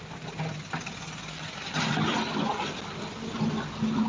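Engines of slow-moving cars and trucks passing close by in a crawling queue: a steady low engine hum that grows louder for a while about one and a half seconds in.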